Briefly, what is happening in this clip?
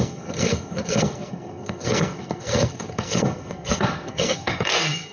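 Chef's knife chopping an onion on a cutting board.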